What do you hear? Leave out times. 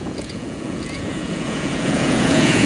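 A tractor driving past close by.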